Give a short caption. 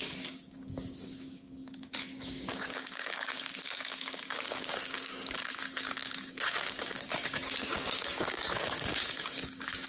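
Plastic wrapper of a 2019 Panini Prizm football card pack being torn open and crinkled by hand.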